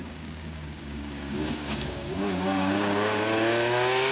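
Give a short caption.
Historic rally car passing at speed.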